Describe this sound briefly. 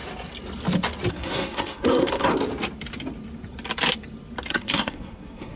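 Handling sounds of a plastic food pack of sliced ham being picked up and opened: crinkling plastic with scattered clicks and knocks on the counter.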